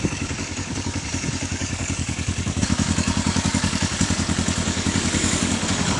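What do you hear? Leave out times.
Kawasaki ER-5's 500 cc parallel-twin running through an aftermarket Akrapovic exhaust, idling with an even, rapid pulse.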